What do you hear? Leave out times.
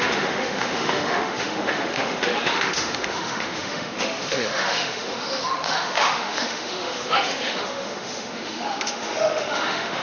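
Background chatter of many voices, with children calling out, in a large reverberant sports hall, and scattered thuds, likely footsteps on the court.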